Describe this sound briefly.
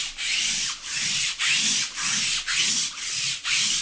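Sticky lint roller rolled back and forth over a cloth table covering, its adhesive sheet crackling as it peels off the fabric.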